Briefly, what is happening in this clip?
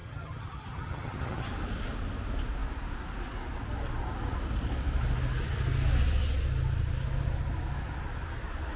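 Road traffic passing along a city street: car engines and tyre noise.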